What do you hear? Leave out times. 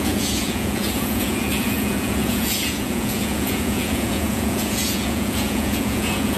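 Match-making machinery running with a steady, dense mechanical clatter of many small clicks.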